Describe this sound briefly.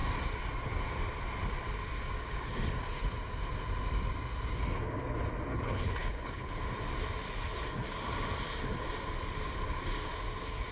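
Wind rushing over the camera's microphone during a parachute descent under an open canopy: a steady rush with a faint, even whistle.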